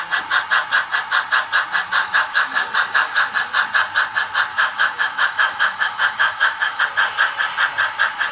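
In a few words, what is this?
model locomotive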